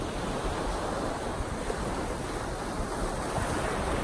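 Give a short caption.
Small wind-driven lake waves breaking and washing onto the shore.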